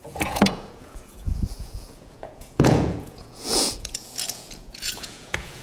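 Several knocks and clatters of hand tools being picked up and handled, with footsteps on a concrete shop floor; the loudest knock comes about two and a half seconds in.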